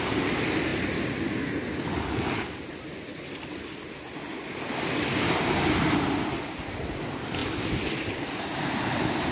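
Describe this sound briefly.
Small sea waves breaking and washing up a sandy beach.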